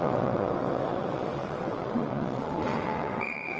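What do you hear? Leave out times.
Ice hockey rink game noise: a continuous noisy din of play.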